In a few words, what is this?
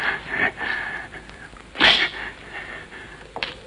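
voices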